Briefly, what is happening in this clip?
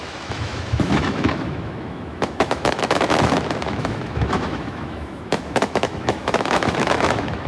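Aerial fireworks display going off: repeated booming shell bursts overlapping with fast crackling.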